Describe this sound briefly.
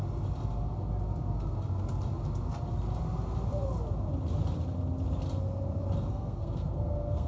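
Scania K230UB bus's 9-litre DC09 engine and ZF Ecomat 5-speed automatic gearbox, heard from inside the saloon while under way. Beneath a steady low rumble, the gearbox whine climbs in pitch through each gear and drops back at each upshift, several times over.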